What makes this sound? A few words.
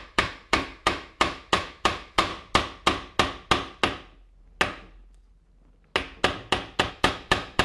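hammer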